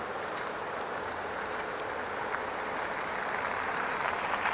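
Freight train rolling along the track: a steady rumble of wheels on rail with a low hum underneath, getting a little louder near the end with a few faint clanks.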